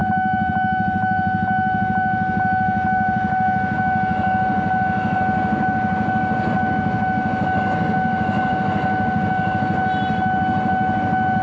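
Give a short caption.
Level-crossing warning alarm sounding one steady high tone over idling motorcycle engines.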